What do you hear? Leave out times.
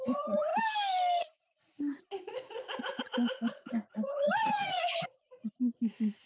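People laughing hard in quick ha-ha bursts.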